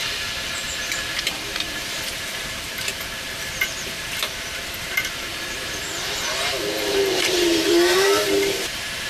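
Thin stainless steel wire being wound tightly around a wooden hammer handle: a few sharp ticks and clicks as the wire is pulled and seats, and about seven seconds in a short wavering squeak, over a faint steady hiss.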